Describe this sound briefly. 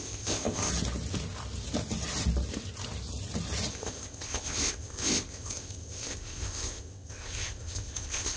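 Gloved hands kneading and squeezing a thick wet paste of Comet scouring powder, Ariel detergent and Fabuloso cleaner.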